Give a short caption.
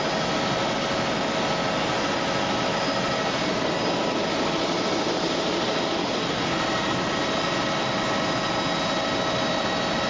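Helicopter in flight heard from inside the cabin: a loud, steady engine and rotor noise with several high, steady whining tones, unchanging throughout.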